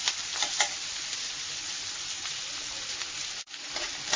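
Chopped onions sizzling in hot oil in a granite-coated nonstick kadai over a high flame, stirred with a metal spatula that scrapes the pan several times in the first second. The sound breaks off briefly about three and a half seconds in and comes back louder.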